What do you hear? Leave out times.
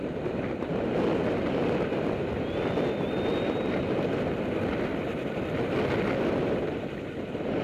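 Steady rush of wind on the microphone of a camera mounted on a mountain bike ridden fast over a dirt road, mixed with the tyres rolling on loose dirt.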